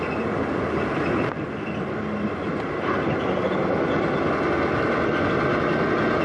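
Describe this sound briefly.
Peterbilt semi truck's diesel engine running as the rig pulls slowly past, growing louder as it nears and passes close by.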